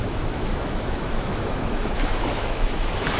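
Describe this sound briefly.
Small waves breaking and washing up a sandy beach.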